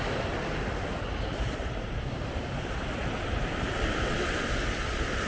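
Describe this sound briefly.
Small waves washing onto a sandy beach, with wind noise on the microphone.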